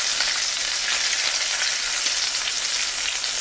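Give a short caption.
Food sizzling steadily as it fries in hot oil in a pan, with a few faint pops.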